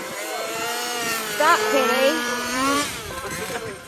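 RC race buggy motors whining as the cars run the track, the pitch sliding up and down with throttle and a couple of quick rev blips near the middle. The sound fades after about three seconds as the cars move off.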